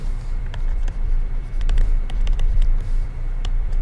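Stylus tapping and scratching on a tablet screen while handwriting, a scattered series of short sharp ticks over a steady low hum.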